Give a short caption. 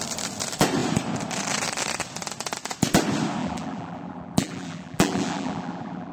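Ground-launched consumer fireworks going off continuously: many sharp pops and bangs, close together, over a constant rushing hiss.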